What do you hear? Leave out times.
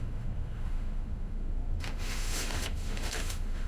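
Door latch and lever handle clicking several times as a hotel room door is unlatched and opened.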